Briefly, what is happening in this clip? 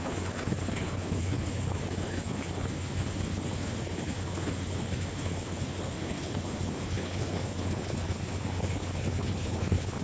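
Steady low drone of a passenger ferry's engines under way, mixed with wind noise on the microphone and the rush of water.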